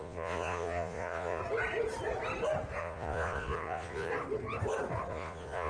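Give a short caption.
Shelter dogs barking and yipping, their calls overlapping without a break.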